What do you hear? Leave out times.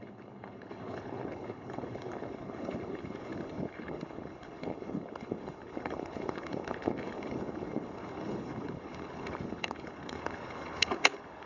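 Bicycle rolling on city asphalt: steady tyre and road noise, with occasional sharp clicks and rattles as the bike goes over bumps.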